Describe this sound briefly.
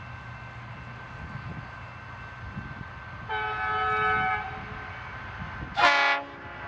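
V/Line N class diesel locomotive sounding its multi-note horn as it approaches.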